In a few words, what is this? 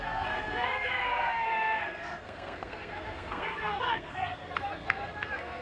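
voices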